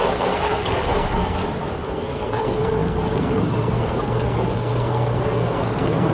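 G-scale garden-railway freight train running along its track: a steady rolling noise of wheels on rail and the locomotive's motor, with a low hum for a couple of seconds in the middle.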